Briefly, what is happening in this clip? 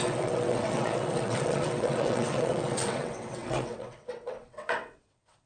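Wood lathe spinning a wet mulberry bowl blank with a gouge cutting it, a steady machine hum under the scraping of the cut.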